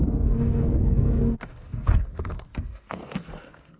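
Boat motor running with a steady hum under low wind rumble, which cuts off abruptly about one and a half seconds in. After that come scattered light knocks and clicks.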